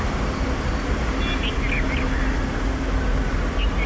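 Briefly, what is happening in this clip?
Small birds chirping in short, scattered calls over a steady low rumble from a WAP7 electric locomotive approaching in the distance.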